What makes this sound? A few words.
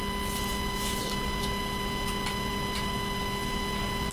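electrical hum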